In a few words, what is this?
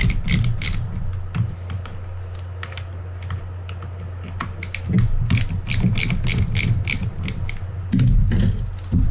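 fishing reel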